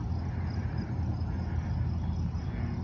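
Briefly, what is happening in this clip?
Pond-side ambience: crickets chirping steadily over a low rumble of distant road traffic.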